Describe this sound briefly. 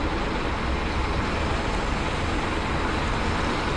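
Bus terminal ambience: a steady wash of bus and traffic engine noise.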